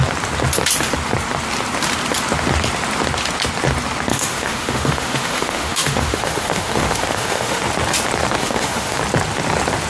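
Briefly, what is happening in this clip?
Steady rain falling.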